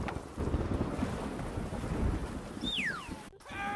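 Uneven wind noise buffeting the microphone outdoors, strongest in the low end, with a short falling whistle about three seconds in.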